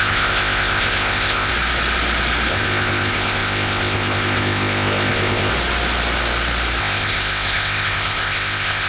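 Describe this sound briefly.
Electric motor and rotor of a Multiplex FunCopter RC helicopter running steadily in flight, picked up close by its onboard camera's microphone.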